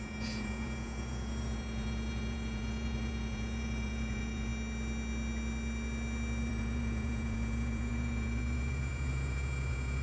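A 6x6 military truck's engine running steadily under the camera, with a low drone that drops a step in pitch about eight and a half seconds in.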